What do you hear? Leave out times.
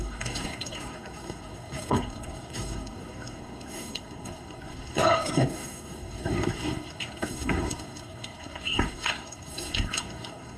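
A wooden spoon stirring wet, chunky food in a stainless steel pot.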